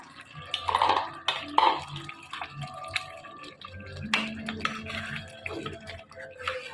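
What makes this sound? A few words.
simmering curry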